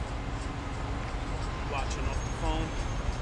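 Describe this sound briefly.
Busy city street noise: a steady low traffic rumble from passing cars.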